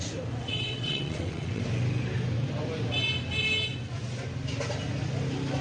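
Road traffic with a steady low engine rumble, and a high-pitched vehicle horn honking about half a second in and again, in two short blasts, around three seconds in.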